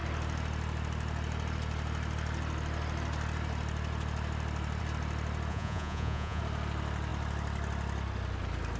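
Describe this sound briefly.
Ursus C-360 3P tractor's four-cylinder diesel engine running, heard from inside the cab while the mounted boom sprayer works.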